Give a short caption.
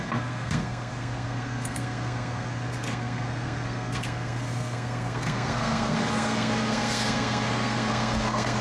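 Steady electric hum of a K40 CO2 laser cutter with its cooling water pump running.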